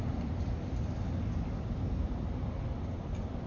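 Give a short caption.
Wind buffeting the microphone: a steady, flickering low rumble over faint outdoor street ambience.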